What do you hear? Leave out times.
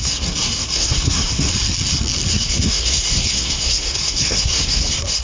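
Wind buffeting the camera's microphone with a steady hiss, over the low rumble of the boat's engine running.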